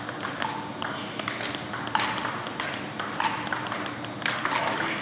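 A table tennis rally: the ball clicks sharply off the rubber bats and the table about once or twice a second, each hit ringing briefly in the echoing gymnasium.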